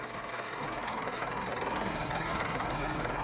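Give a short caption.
Big tub hay grinder running, its engine droning steadily.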